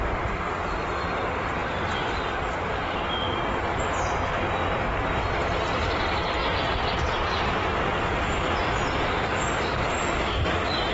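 Distant freight train hauled by an EU07 electric locomotive approaching: a faint low rumble that slowly grows louder. A few short bird chirps sound over it.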